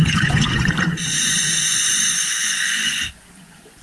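Scuba diver breathing through a regulator underwater: a burst of exhaled bubbles for about a second, then a steady hiss of air drawn through the regulator for about two seconds, which stops abruptly.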